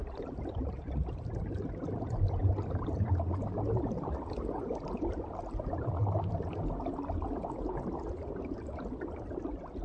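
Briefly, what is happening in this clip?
Underwater scuba sound: a steady muffled rush of regulator breathing and exhaled bubbles, with louder bubbling stretches now and then.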